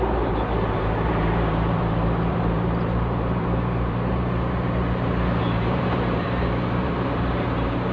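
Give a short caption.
Diesel vehicle's engine droning steadily with tyre and road noise, heard from inside the cabin while cruising at highway speed.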